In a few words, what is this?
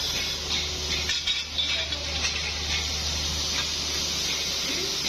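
buffing wheel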